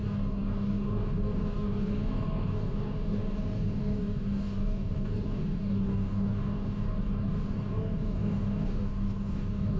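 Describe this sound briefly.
JCB 48Z-1 mini excavator's diesel engine running steadily under work, heard from inside the cab. Its higher tones repeatedly dip and recover in pitch as the load on the engine changes.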